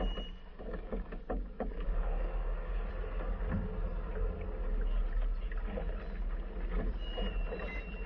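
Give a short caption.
Small motorboat under way: a steady low engine rumble and water rushing along the hull, muffled as heard inside a waterproof camera housing.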